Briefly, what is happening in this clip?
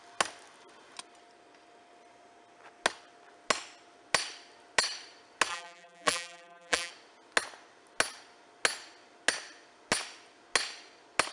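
Hand hammer striking an orange-hot railroad spike on a chain-wrapped steel block anvil.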